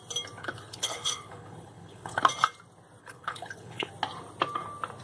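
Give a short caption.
Plastic lids handled in a glass bowl of water: scattered light clinks and knocks of plastic against glass, with water sloshing and dripping, over a low steady hum.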